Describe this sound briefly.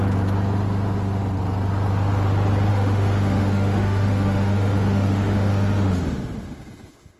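Craftsman mower's Honda GCV single-cylinder engine pull-started on choke.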